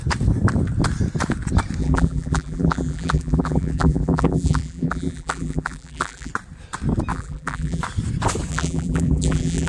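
Running footsteps on an asphalt path, a steady beat of about three strides a second, softer for a moment near the middle. Wind buffeting the microphone and the handling of a hand-held camera add a constant low rumble.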